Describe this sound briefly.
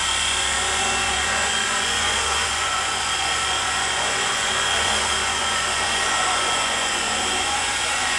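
Micro electric RC helicopter (E-flite SR120) in steady indoor flight: a constant high whine from its electric motors with the whir of the main and tail rotors.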